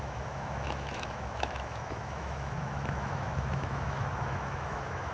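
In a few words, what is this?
ambient noise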